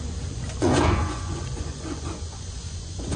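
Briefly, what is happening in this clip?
Sharp metal clanks and knocks from hand work under a pickup truck, with tools and parts being handled and set down.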